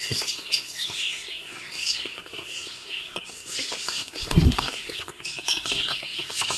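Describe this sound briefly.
A cockatiel breeding colony chattering, with a steady stream of soft chirps and a few sharper calls, along with pattering as the birds peck at leafy twigs.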